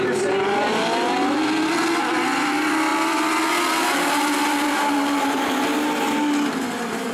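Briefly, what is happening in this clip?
A pack of Legend race cars running at racing speed, their Yamaha motorcycle engines revving high and overlapping. The pitch climbs as they accelerate and sags as they back off, swelling and fading as the field passes.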